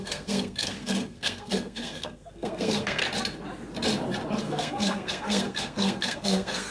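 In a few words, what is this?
hand saw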